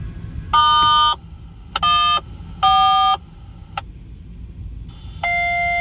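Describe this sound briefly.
Locomotive air horn sounding four blasts of a multi-note chord, the last one the longest, over a steady low rumble.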